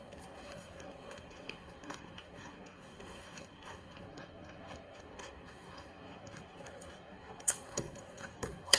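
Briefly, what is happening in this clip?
Close-miked chewing of crispy pork leg eaten by hand.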